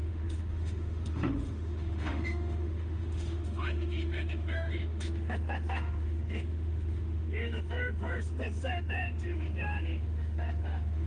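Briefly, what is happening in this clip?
Diesel engine of a mid-size Kobelco excavator running steadily under load, heard from inside the cab.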